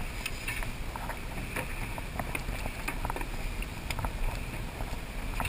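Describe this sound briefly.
Steady low rumble of wind and sea water around a small boat, with scattered light clicks at irregular times.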